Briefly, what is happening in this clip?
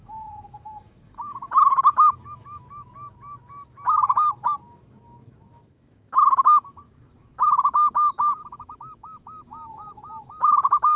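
Zebra dove (local perkutut) cooing over and over.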